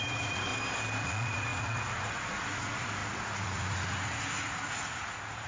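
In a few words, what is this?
engine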